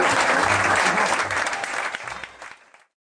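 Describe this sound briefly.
Theatre audience applauding.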